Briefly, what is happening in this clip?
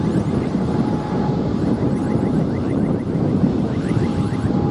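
Airbus A320neo airliner's jet engines running as it rolls along the runway: a steady, loud rumble with a faint thin whine that comes and goes.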